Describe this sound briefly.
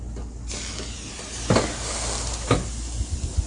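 Sharp clicks of a waffle iron being handled.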